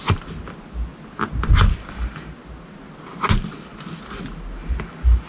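A few faint, separate clicks and scrapes as the excess end of shrunk heat-shrink tubing is cut off a small connector module with a craft knife.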